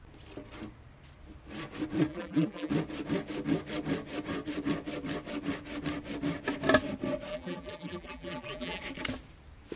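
Hand saw cutting through a wooden log with quick, even back-and-forth strokes, the log ringing faintly under the blade. The sawing starts about two seconds in and stops shortly before the end, with one sharper knock about seven seconds in.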